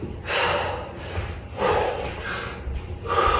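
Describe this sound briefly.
A man breathing hard under exertion.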